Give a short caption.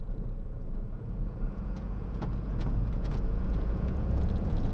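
Heavy truck's diesel engine running, heard from inside the cab as the truck creeps forward in slow traffic.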